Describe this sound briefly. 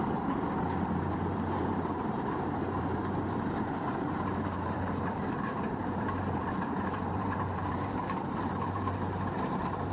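Kubota DC-70 Plus combine harvester running steadily under load as it cuts and threshes rice: an even, unbroken diesel engine drone with the mechanical rush of the threshing machinery.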